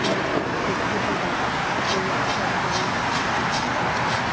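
Ride-on miniature train rolling along its small-gauge track, heard from a riding car: a steady running noise with a scattering of short, sharp clicks.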